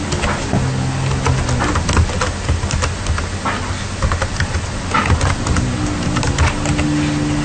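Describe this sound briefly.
Typing on a computer keyboard: a run of short, irregular key clicks.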